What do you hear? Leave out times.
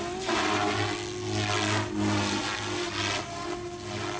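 Electric Goblin 380 RC helicopter's motor and rotor whining as it flies aerobatics overhead, the sound sweeping up and down as it turns and passes.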